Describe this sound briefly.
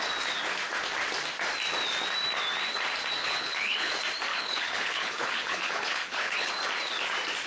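Audience applauding, a dense, steady patter of many hands clapping.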